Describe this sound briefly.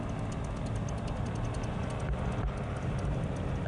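Powered paraglider engines droning overhead, their pitch slowly wandering, with wind rumbling on the microphone.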